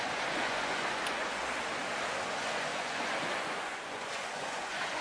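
Mediterranean surf breaking on the beach: a steady wash of waves that swells, eases about four seconds in, and builds again near the end.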